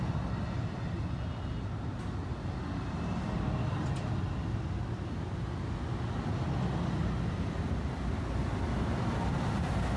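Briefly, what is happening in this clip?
NJ Transit multilevel passenger coaches rolling past with steady wheel and rail noise, pushed by an ALP-45DP dual-mode locomotive running on diesel.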